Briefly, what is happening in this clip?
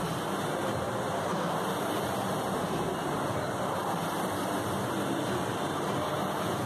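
Air rowing machine's flywheel fan spinning under hard, continuous rowing strokes, giving a steady rushing noise.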